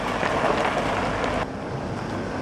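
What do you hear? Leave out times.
Hyundai Starex 4WD van towing a trailer on a gravel track: engine and tyres on gravel, with wind on the microphone.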